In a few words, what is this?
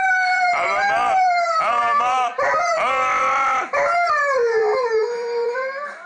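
dog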